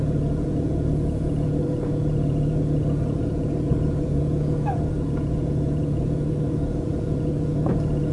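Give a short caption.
Car idling, heard as a steady low hum from inside the cabin.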